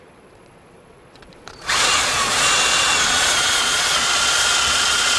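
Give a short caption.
Cordless drill/driver driving a screw into a white oak corbel.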